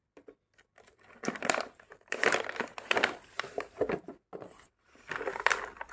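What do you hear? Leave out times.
Clear plastic bag of in-shell walnuts crinkling and rustling in long bursts as it is handled and opened.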